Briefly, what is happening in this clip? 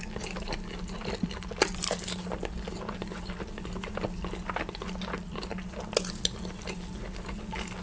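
Close-miked wet chewing and lip-smacking of rotisserie chicken.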